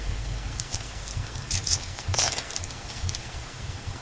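Baseball trading cards being handled and slid against one another, a run of soft clicks and rustles from about a second in until near the end.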